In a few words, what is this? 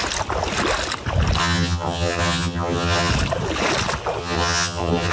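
wading footsteps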